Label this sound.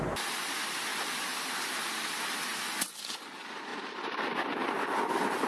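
thunderstorm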